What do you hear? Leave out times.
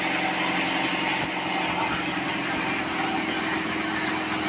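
Vertical band sawmill running and sawing lengthwise through a hard tropical log, a loud, steady machine noise with no break.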